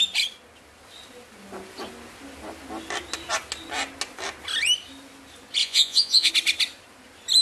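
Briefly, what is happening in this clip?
Javan myna singing in phrases of rapid clicking chatter mixed with whistled, rising and falling notes, broken by brief pauses.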